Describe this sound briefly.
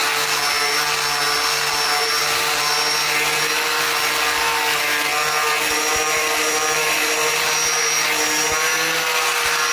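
Angle grinder fitted with a sanding disc, sanding a flat wooden board.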